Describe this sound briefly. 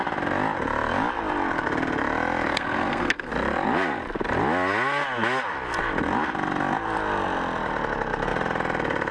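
Enduro dirt bike engine revving up and down without a break, its pitch rising and falling with each turn of the throttle, with a few sharp knocks over rough ground.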